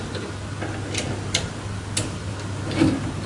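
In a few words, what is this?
hex key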